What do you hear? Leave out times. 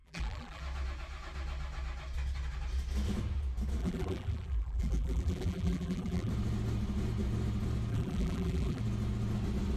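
A 383 stroker small-block Chevy V8 on a Mighty Demon 750 double-pumper carburetor, started for the first time after the float bowls and accelerator pump were primed by hand.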